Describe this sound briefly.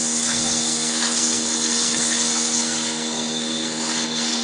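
Pressure washer running, its motor and pump giving a steady hum under the hiss of the high-pressure water jet spraying onto a car's windows and body.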